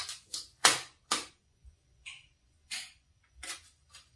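A small screwdriver working screws into a Lenovo IdeaPad 320 laptop's chassis to fasten the motherboard: a dozen or so irregular sharp clicks and taps of the bit on the screw heads and frame, the loudest about a second in.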